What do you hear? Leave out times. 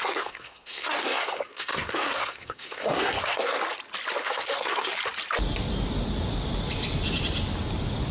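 Water splashing and trickling in short separate bursts.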